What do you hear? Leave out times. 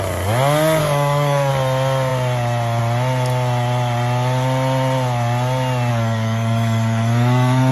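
Gas chainsaw cutting through a felled log at full throttle, its engine pitch sagging and recovering again and again as the chain bites into the wood.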